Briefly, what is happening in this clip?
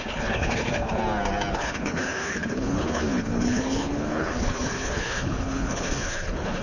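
Dirt bike and ATV engines revving on the move, with heavy wind noise on the microphone.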